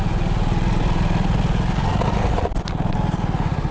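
Motorcycle engine running steadily while riding along, with a short click a little before three seconds in.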